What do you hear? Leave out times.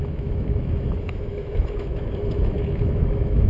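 Steady wind and road rumble on a GoPro HD Hero action camera carried on a moving road bicycle, with a faint steady hum and a few light clicks.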